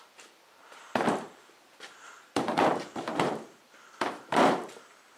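A pole knocking up against ceiling boards and wooden joists overhead: about six dull thunks at an uneven pace, the loudest ones in the second half.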